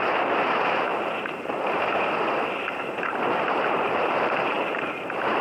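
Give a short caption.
Mountain bike descending a dirt forest trail at speed: wind rushing over the camera microphone and tyres rolling on the dirt surface, swelling and easing in waves, with short clicks and rattles from the bike over bumps.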